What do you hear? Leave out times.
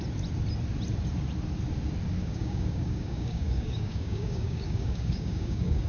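Outdoor ambience of low wind rumble on the microphone.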